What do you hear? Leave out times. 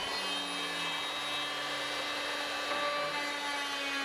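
Corded electric saw cutting through plywood.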